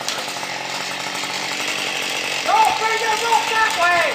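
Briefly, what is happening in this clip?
Gas chainsaw cutting into the trunk of a large sugar maple during felling.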